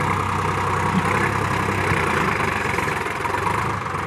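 Sonalika DI tractor's diesel engine working hard under heavy load, hauling a fully loaded trailer through soft dirt. It runs loud and steady, easing off slightly near the end.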